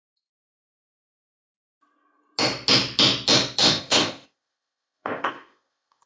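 Six quick, hammer-like knocks, about three a second, then one more a second later, as the plastic cooling fan is seated on the shaft of the angle grinder's rewound motor armature.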